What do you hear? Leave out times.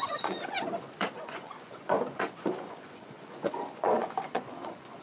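Water poured from a plastic mug over a person's hair, splashing and pattering onto the ground in scattered sharp splashes. Short chirping fowl calls come in between.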